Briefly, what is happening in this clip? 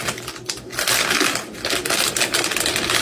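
Snack-chip bag crinkling and crackling as a hand works in it.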